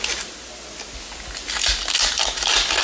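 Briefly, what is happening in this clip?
Trading cards being handled on a table, cards slid and tapped against each other in short crisp clicks and rustles.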